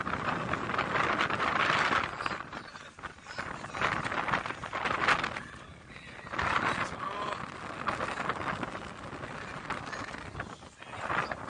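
Wind buffeting the microphone in gusts that swell and fade every second or two.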